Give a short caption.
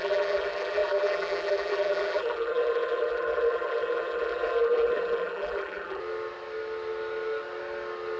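Several model-train horns and whistles sounding together in one long, overlapping blast.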